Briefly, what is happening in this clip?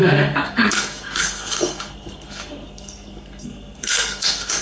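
Close-up eating sounds: sharp clicks and crackles as cooked blue crab is picked apart by hand and chewed.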